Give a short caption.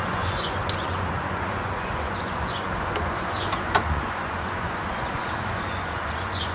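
Outdoor ambience.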